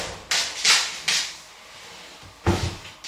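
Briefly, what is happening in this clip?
Irregular knocks, clatters and rustling from laundry being handled.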